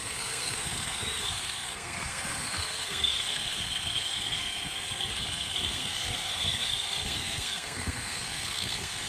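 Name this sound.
angle grinder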